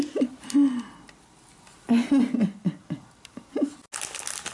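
A child makes short wordless vocal sounds, a few brief murmurs with a pause between. About four seconds in, a thin plastic wrapper starts crinkling continuously.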